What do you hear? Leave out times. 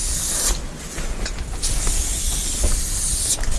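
Aerosol spray paint can hissing in long strokes.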